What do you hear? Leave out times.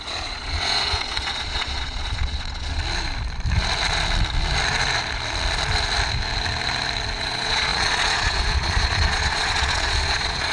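Fishing line whirring as it pays off a hand-held spool while a one-pound brass weight sinks down a deep well casing: a steady high whine with overtones.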